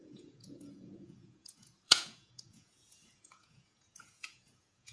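Kitchenware knocking once, sharply, against a ceramic plate about two seconds in, followed by a few faint ticks.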